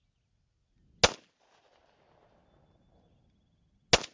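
Two rifle shots from a 16-inch-barrelled AR-15, about three seconds apart. Each is a sharp crack followed by a short echo dying away.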